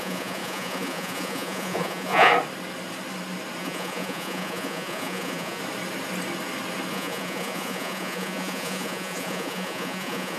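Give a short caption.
Hurco BMC 20 CNC vertical machining center running steadily, its spindle and motors humming, while an end mill plunges holes into a metal plate.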